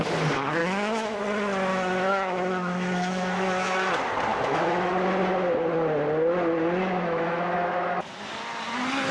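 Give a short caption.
Citroën DS3 WRC rally car's turbocharged four-cylinder engine revving hard on a gravel stage, its pitch climbing and dropping with quick gear changes and lifts, over tyre and gravel noise. The sound cuts abruptly several times between passes.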